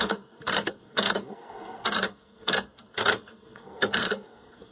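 Rotary channel-selector tuner of a 1979 General Electric colour TV clicking through its detents as the knob is spun round and round, a little under two clicks a second. The tuner is being worked to spread freshly sprayed DeoxIT contact cleaner over its contacts.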